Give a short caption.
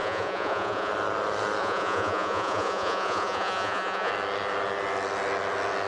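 Racing outboard engines on hydroplanes running at speed: a loud, steady, high-pitched engine note with many overtones.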